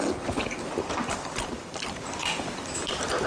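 People eating tteokbokki and gimbap: a string of short biting and chewing mouth sounds, with light clicks of chopsticks and a spoon against plastic takeout containers.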